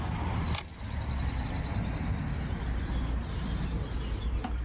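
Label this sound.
ambience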